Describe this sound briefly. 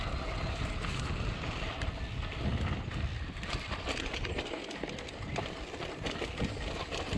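Mountain bike rolling down a dirt and rock singletrack: tyres crunching over the trail, with frequent rattling clicks from the bike over rough ground and a low rumble of wind on the microphone.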